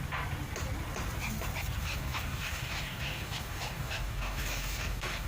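A dog making faint, brief high whines, among scattered light clicks and scuffs.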